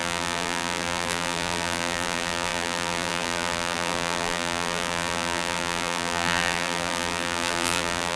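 Steady background hum and hiss, with a few faint knocks near the end from the wire armature and its wooden base being handled.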